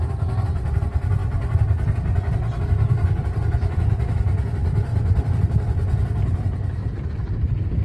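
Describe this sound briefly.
Steady low rumble of a miniature ridable train running along its track, heard close up from on board behind the locomotive.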